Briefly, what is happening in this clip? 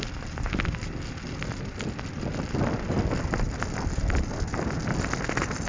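Heavy wind buffeting on a phone microphone while riding an electric scooter, with frequent small clicks and rattles as it rolls over rough asphalt.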